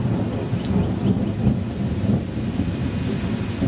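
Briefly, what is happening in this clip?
Heavy thunderstorm.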